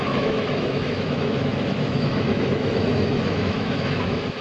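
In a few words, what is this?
freight train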